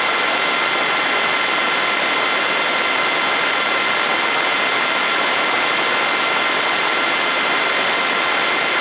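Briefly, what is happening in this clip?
Rotax 912UL four-cylinder four-stroke aero engine and propeller of a Kolb Mark III ultralight in steady cruise, a constant drone over a rush of air noise.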